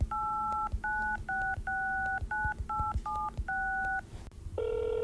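Touch-tone telephone keypad dialing: about ten short beeps, each two notes sounding together, at uneven lengths. About four and a half seconds in, a steady telephone line tone begins.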